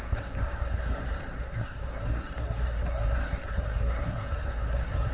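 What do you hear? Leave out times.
Heavy, steady wind and road rumble on a helmet-mounted microphone as a Harley-Davidson touring motorcycle rides down a gravel road. The rider's voice comes through briefly a few times, without clear words.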